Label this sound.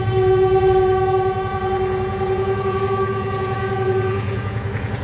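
train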